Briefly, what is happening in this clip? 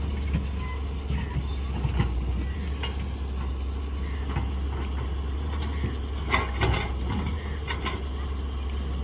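Hyundai crawler excavator's diesel engine running steadily as it digs.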